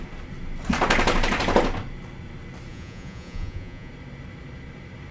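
A quick run of rapid scratchy strokes lasting about a second, starting about half a second in, followed by low room tone.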